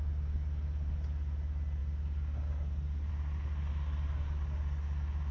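A large engine running steadily at a constant speed, a deep, even drone. A faint hiss comes up over it about halfway through.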